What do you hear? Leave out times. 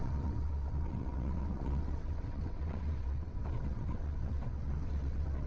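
Wind buffeting a helmet-mounted camera's microphone on a moving electric bike.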